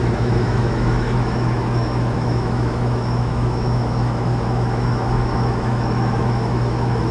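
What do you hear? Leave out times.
Steady background noise: a continuous high-pitched tone over a low steady hum.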